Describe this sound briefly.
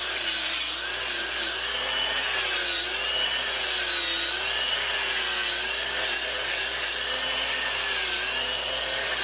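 Cordless angle grinder with a yellow sanding disc grinding down a horse's hoof. The motor whine wavers up and down in pitch as the disc is pressed onto and eased off the hoof, over a steady rasping of horn being abraded.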